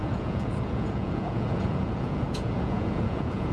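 Airbus A320 passenger cabin in flight: the engines and rushing air make a loud, steady rumble, strongest in the low end.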